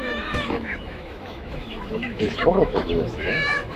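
Market hubbub: voices of people nearby mixed with calls from caged poultry (ducks, geese and chickens). A few short high-pitched calls stand out, one at the start and one near the end.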